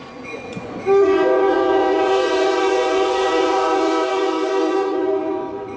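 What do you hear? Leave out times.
Diesel freight locomotives rumbling past, with thin high squeals from steel wheels on the rails. After a quieter stretch, a locomotive air horn sounds a chord of several notes: two long blasts.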